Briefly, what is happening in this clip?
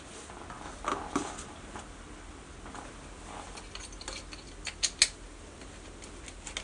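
Scattered clicks, taps and knocks of plastic and metal parts as a submersible sump pump is handled and put back together by hand.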